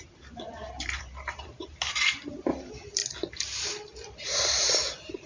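Metal cutlery clicking and scraping against a steel bowl while noodles are eaten, with a few short noisy mouth sounds of eating in between, the longest about three-quarters of the way through.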